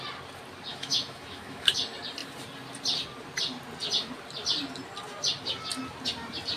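Small birds chirping repeatedly in the background, short high chirps several times a second, with one sharp click a little after one and a half seconds in.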